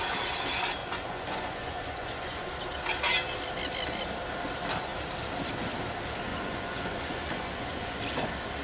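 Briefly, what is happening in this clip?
NSW 49 class diesel-electric locomotive 4903 moving along the yard tracks, its diesel engine running with a steady low throb, with a few sharp clanks from the wheels over the rail joints.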